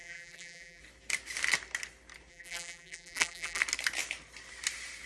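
Caramel coconut cookies being bitten and chewed, heard as scattered clusters of short crisp crunches and clicks.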